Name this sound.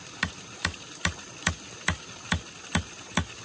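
tool strikes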